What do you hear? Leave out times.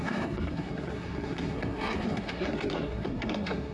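Outdoor parking-area ambience on an in-car camera: wind buffeting the microphone over a steady low vehicle rumble, with scattered knocks and clicks as the occupants climb out of the open-top car.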